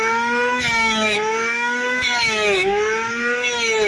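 Electric hand planer running, its motor whining steadily and sagging in pitch about every second and a half as the blades bite into the wood. A hiss of shaving wood rises with each of about three passes along the plank.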